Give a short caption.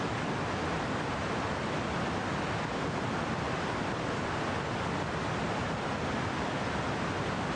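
A fast mountain river rushing over rapids: a steady, unbroken rush of white water.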